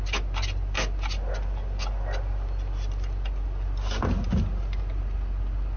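Small clicks and rustles of wires and hardware being handled at a metal electrical box while house wiring is connected, then two louder knocks close together about four seconds in. A steady low rumble runs underneath.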